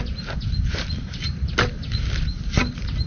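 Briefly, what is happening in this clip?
Small metal spade on a metal-pipe handle chopping into hard, cracked dry mud: about six sharp strikes at uneven intervals.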